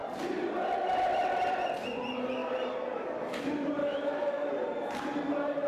Free State Stadium Bloemfontein, Bloemfontein Celtic (Siwelele) fans sing
Bloemfontein Celtic (Siwelele) football supporters singing in Stadium